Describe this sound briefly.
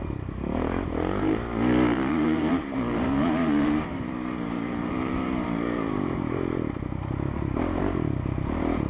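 Honda motocross bike's engine revving hard under load, its pitch climbing and dropping again and again as the rider goes up through the gears and rolls off the throttle.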